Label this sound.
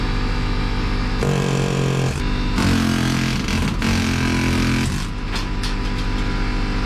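air chisel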